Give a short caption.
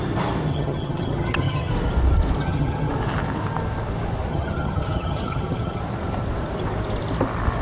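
Outdoor ambience of many birds calling, mostly short high falling chirps with some longer gliding calls lower down, over a steady low rumble.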